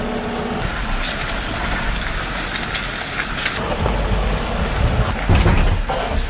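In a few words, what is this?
wind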